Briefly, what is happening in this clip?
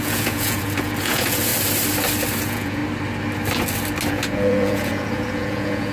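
Hoover Dynamic Next front-loading washing machine tumbling a wash.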